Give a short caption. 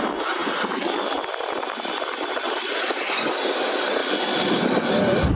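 Motorcycle engine running amid street traffic noise on a busy road, with voices in the mix.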